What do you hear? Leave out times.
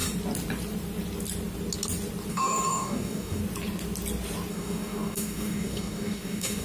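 Eating noises: a metal fork and spoon clicking and clinking against a glass bowl of ramen noodles, with chewing, over a steady low hum.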